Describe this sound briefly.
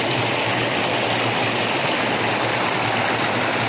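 Waterfall: water rushing steadily over rocks.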